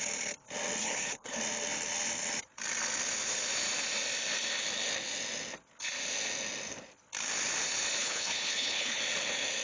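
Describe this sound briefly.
Bowl gouge cutting into the inside of a spinning sycamore, oak and iroko glue-up bowl on a wood lathe, hollowing it out. It makes a loud, steady cutting noise, broken by about fourteen short gaps where the tool comes off the wood.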